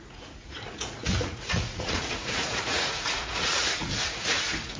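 Close-miked chewing of a mouthful of cheeseburger: a dense run of wet smacks and clicks starting about a second in, with a paper napkin rustling as hands are wiped toward the end.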